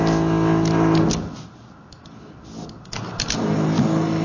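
Power drill motor whining at a steady pitch. It stops about one and a half seconds in and starts again about three seconds in, with a few sharp clicks in the pause.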